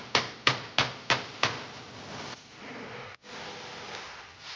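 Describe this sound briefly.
Hammer blows on a tow ball used as a punch, driving it into holes cut in a sheet-steel strip to flare their edges.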